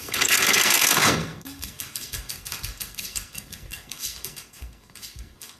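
A door opening with a loud rattling scrape lasting about a second, then a run of light clicking steps across a hardwood floor.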